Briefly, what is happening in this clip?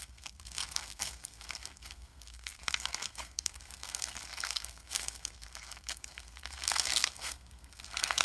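Clear bead slime packed with plastic pony beads being squeezed and kneaded by hand, giving a crunchy crackle and click of beads grinding together in the sticky slime. The crackling comes in repeated swells with each squeeze.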